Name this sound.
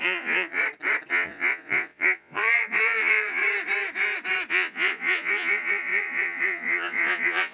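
duck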